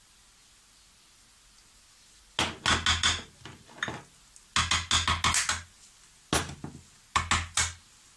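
A metal spoon tapped quickly against the rim of a plastic food processor bowl, in several short bursts of sharp clicks starting about two and a half seconds in.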